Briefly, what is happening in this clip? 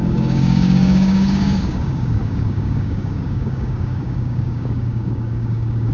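Turbocharged Subaru WRX flat-four, fitted with a big turbo, running steadily.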